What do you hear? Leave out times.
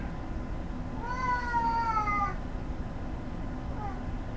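Domestic cat meowing.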